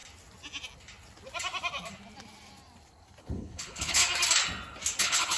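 Goats bleating: a wavering call about a second in, then several more from about three and a half seconds in. A short low thump comes just before the later calls.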